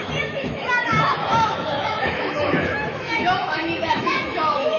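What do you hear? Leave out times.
Indistinct overlapping voices of people talking in a large gymnasium, echoing in the hall.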